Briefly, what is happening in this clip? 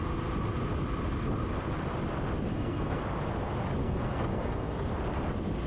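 Wind buffeting the microphone over a motorcycle's engine, which runs steadily while riding along a road. A faint steady high tone sits over the rumble throughout.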